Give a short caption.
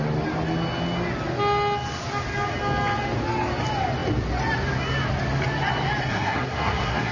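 Car horns honking over people shouting.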